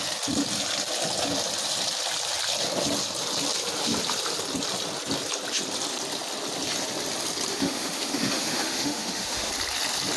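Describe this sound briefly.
Water from a hose pouring steadily into a shallow tarp-lined pond, splashing into the water already in it.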